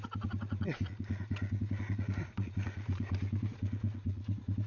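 Small 110 cc single-cylinder four-stroke pit bike engine running at low, steady revs, with an even, rapid pulsing beat.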